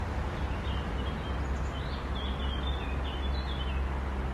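A bird chirping a run of short, quick notes, faint over a steady low background rumble.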